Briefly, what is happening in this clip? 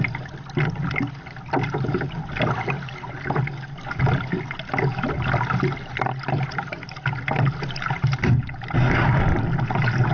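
Kayak being paddled, heard from a camera mounted on the boat: water splashing and dripping off the paddle blades, with frequent irregular knocks and clicks against the plastic hull.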